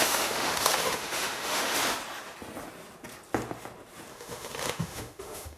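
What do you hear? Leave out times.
Crumpled brown kraft packing paper rustling and crinkling loudly as it is pulled out of a cardboard shipping box.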